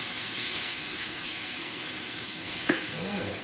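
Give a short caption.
Diced red bell peppers sizzling in a flour-and-oil roux in a stainless steel skillet, a steady frying hiss, with a silicone spatula stirring and scraping them around the pan.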